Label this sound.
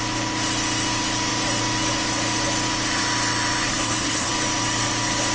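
milling machine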